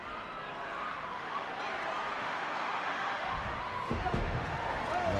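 Hall crowd noise, a steady din of many voices, with a heavy thud about four seconds in as a wrestler's body hits the ring canvas.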